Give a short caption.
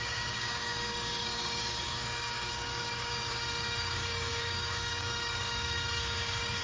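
Dremel rotary tool with a flex-shaft attachment running at almost its top speed, a steady high whine, as its sanding drum shapes the edge of a Micarta knife scale.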